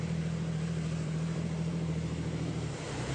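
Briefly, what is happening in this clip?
Fishing boat's inboard diesel engine running hard as it drives through breaking surf.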